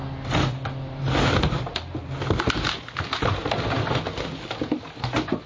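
Pigeons cooing low in the barn, with scattered crunching and clicking steps on debris.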